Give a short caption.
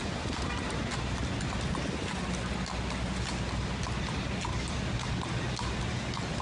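A police horse's shod hooves clip-clopping on an asphalt street at a walk.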